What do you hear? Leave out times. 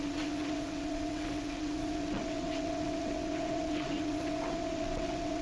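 A steady two-tone hum: a low tone and one about an octave above it, held evenly, with faint scattered clicks.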